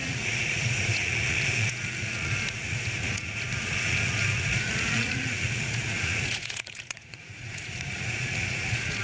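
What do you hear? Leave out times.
Polaris snowmobile engine running under throttle on the trail, its pitch climbing and falling several times as the rider accelerates and eases off, over a steady high whine.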